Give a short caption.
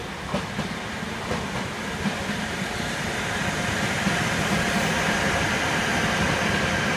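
NS yellow electric passenger train running slowly along the platform track.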